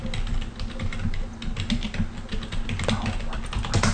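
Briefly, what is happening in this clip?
Typing on a computer keyboard: irregular, fairly faint keystroke clicks.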